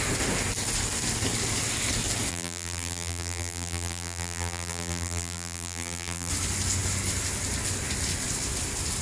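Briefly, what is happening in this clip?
Heavy rain pouring onto wet pavement and puddles, a dense, steady hiss of drops.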